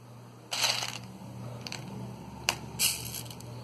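Small handling noises from craft work off-camera: two short rustles, about a second in and near three seconds, with a single sharp click between them, as craft materials are picked up.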